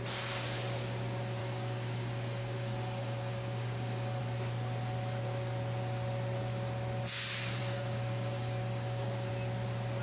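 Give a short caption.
Steady hum of running plant machinery.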